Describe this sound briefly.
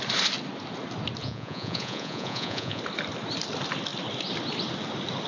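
A drink poured in a thin stream over ice into a tall glass, giving a steady crackling hiss with small ticks as the glass fills.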